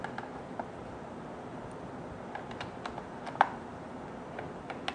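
Scattered light clicks and taps of cable plugs being handled and pushed into the rear output jacks of an Audient Evo 4 audio interface, with one sharper click about three and a half seconds in.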